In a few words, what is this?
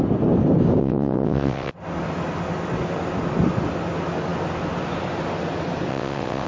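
wind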